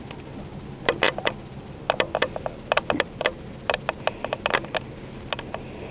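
A cluster of irregular, sharp clicks and taps that starts about half a second in and lasts about four seconds, over a low steady hum.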